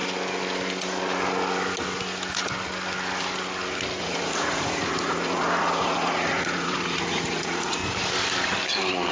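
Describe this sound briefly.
A steady low mechanical hum made of several even tones, with a few sharp clicks or knocks.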